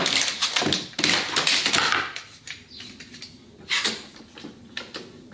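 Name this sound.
bar clamp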